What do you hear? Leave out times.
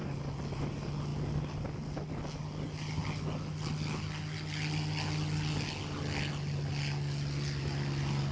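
P-51 Mustang's V-12 piston engine at full power on its take-off run: a loud, steady, deep engine drone with propeller noise.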